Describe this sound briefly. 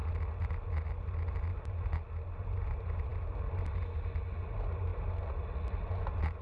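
Wind rushing over the microphone of a handlebar-mounted action camera on a road bike riding at about 23 to 26 mph. It is a loud, steady low rumble with scattered faint clicks.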